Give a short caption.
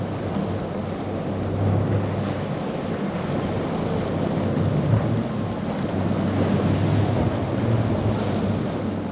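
Low drone of an Intrepid center-console boat's outboard engines running through choppy inlet waves, with the wash of breaking water and wind buffeting the microphone.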